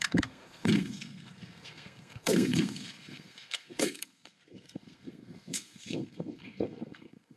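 Rifle shots on a firing line: about half a dozen sharp cracks at irregular intervals, the loudest a little over half a second in and another near two and a half seconds in, with fainter clicks between.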